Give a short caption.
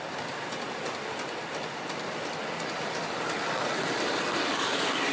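Model diesel locomotive, a Heljan Class 33, hauling Dogfish ballast wagons along the track.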